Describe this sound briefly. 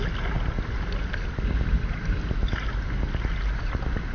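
Water washing and lapping along a kayak's hull as it is paddled.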